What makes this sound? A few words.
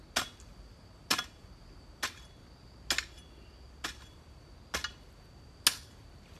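garden hoe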